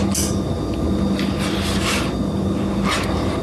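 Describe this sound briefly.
Chocolate cake batter being poured from a plastic mixing bowl into a baking pan: a few short knocks and soft scrapes as the bowl is tipped and handled, over a steady low hum.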